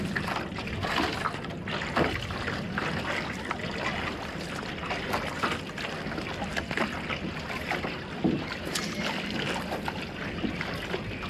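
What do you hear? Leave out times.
Single-person outrigger canoe being paddled: steady water noise along the hull.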